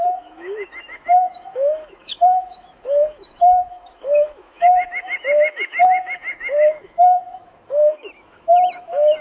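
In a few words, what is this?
painted-snipe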